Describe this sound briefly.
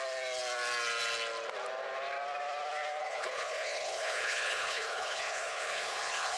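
MotoGP four-stroke racing motorcycle engines running at high revs, several bikes overlapping, their pitch rising and falling with throttle and gear changes.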